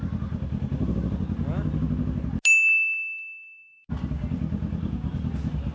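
Kawasaki Ninja 650's parallel-twin engine running steadily at low speed. About two and a half seconds in it cuts out abruptly for about a second and a half while a single bright bell-like ding rings and fades, then the engine sound resumes.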